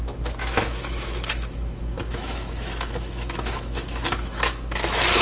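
Ice cubes clattering and clinking as they are scooped from an ice bin, with a longer scraping rush of ice near the end.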